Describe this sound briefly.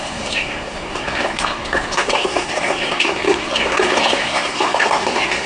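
Thin potato slices sizzling and crackling as they are deep-fried in hot vegetable oil, slid in one at a time.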